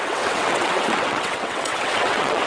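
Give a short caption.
Steady wind rushing over the microphone, with a few faint clicks of boots and trekking poles on gravel.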